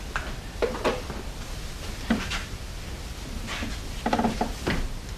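Scattered light clicks and knocks of timing-chain parts being handled by hand at the front of an engine, with a brief clatter about four seconds in.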